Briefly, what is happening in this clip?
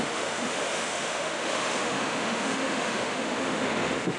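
Ocean surf from a big typhoon swell, waves breaking and washing in a steady rush of noise.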